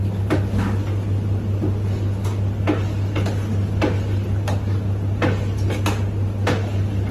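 Long paddle stirring a thick chicken mixture in a stainless Rational tilting cooking pan, knocking and scraping against the pan about once or twice a second, over a steady low machine hum.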